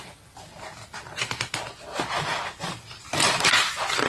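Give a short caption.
Glossy pages of a thick photobook being turned one after another, the paper rustling and flapping.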